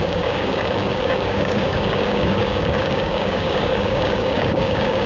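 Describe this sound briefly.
Bicycle rolling over paving tiles, heard from a camera on the bike: a steady rush of tyre noise with frequent small ticks and rattles.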